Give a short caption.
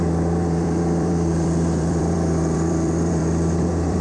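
John Deere 1025R compact tractor's three-cylinder diesel engine running at a steady speed while the tractor creeps along, heard from the driver's seat. The engine note holds even and unchanging throughout.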